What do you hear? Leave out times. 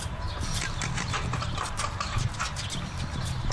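Paintball fire.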